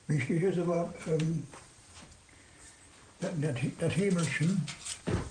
Sound effects > Objects / House appliances
Opening and closing a small metal ladder at home. Recorded with my iPhone.
foley, ladder